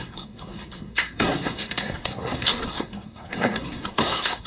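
Close-up chewing and lip-smacking on a mouthful of salad leaves: a quick run of wet clicks and crackles that starts about a second in and dies away near the end.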